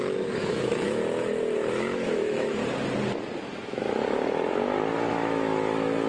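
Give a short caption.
Quad ATV engine revving as it hauls a bathtub sled through a muddy, water-filled trench. The revs rise and fall repeatedly.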